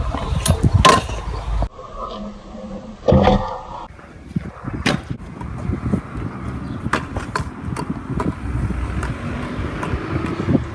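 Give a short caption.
Stunt scooters ridden on concrete: wheels rolling and scraping, broken by many sharp clacks and slaps as decks and wheels land, hit ledges and hop onto a wooden pallet.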